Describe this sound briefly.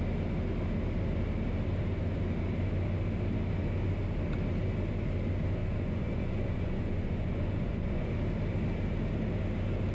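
Pipistrel Virus light aircraft's Rotax 912 engine and propeller droning steadily, heard inside the cockpit on final approach.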